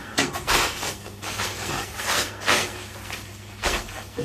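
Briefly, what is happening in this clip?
Footsteps and irregular rustling on plastic dust sheets as someone walks through the rooms, over a steady low hum.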